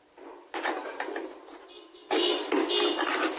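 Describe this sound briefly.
Cardboard box flaps opening and plastic bubble wrap rustling and crinkling as hands handle the packaging.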